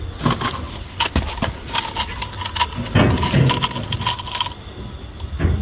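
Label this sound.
clicks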